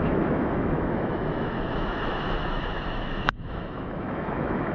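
Wind buffeting the microphone in a loud, rumbling roar over surf breaking and washing up the beach, with one sharp click about three and a half seconds in.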